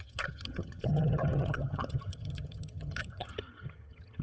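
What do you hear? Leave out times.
Underwater sound through a submerged camera: a steady crackle of fine clicks.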